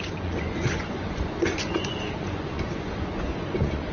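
Raw chicken pieces being squished and rubbed by hand with spices in a stainless steel bowl, a wet squelching, with one sharp click about one and a half seconds in.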